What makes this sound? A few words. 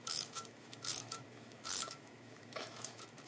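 ratchet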